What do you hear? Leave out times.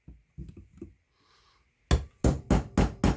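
Hammer striking a steel punch to flatten and set a new lead ball plug into a hidden-passage hole in a Weber IDA carburetor's body. One sharp blow and a few light taps come first.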